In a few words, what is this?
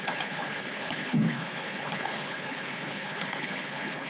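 computer mouse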